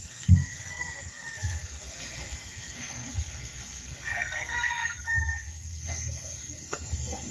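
A rooster crowing once, about four seconds in, in a call lasting over a second, with a fainter call near one and a half seconds in. A couple of dull thumps near the start are the loudest sounds.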